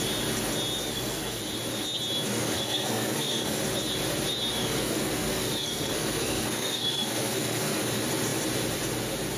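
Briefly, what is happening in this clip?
Quick Jet AV-2516 CNC machining center running a 6 mm end mill at 8000–9000 rpm, milling a thin tapered pin from a metal block: the spindle and cutting make a loud, steady noise throughout, with the coolant mist blowing around the tool.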